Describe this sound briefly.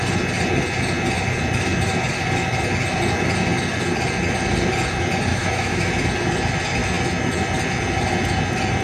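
Steady background room noise: a constant hum and hiss with a few faint steady tones, unchanging throughout.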